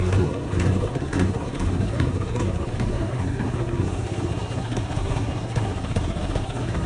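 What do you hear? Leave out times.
Tractor diesel engine running steadily with a low, even drone, with scattered light rattles and clicks over it.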